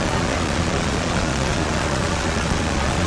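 Steady hissing background noise at an even level, with a short faint voice sound in the first half-second.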